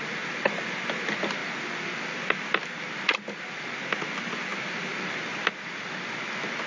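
A handful of separate keystrokes on a computer keyboard, irregularly spaced, over a steady faint hiss.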